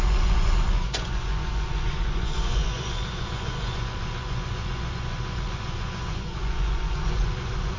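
Excavator's diesel engine running steadily, heard from the operator's seat, with a faint thin steady whine over it and a single click about half a second in.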